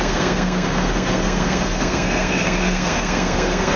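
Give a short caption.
Multiple-unit passenger train moving slowly along an underground station platform: a steady hum that comes and goes over a dense rush of wheel and running noise.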